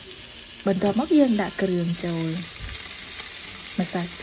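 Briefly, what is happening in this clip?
Broccoli and carrot stir-frying in hot oil and garlic in a nonstick frying pan.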